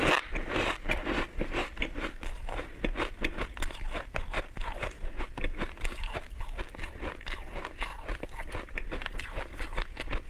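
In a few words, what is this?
ice chewing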